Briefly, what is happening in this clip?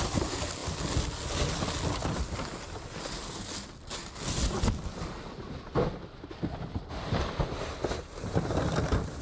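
Plastic trash bags rustling and crinkling as gloved hands rummage through them, with irregular crackles and bumps all through.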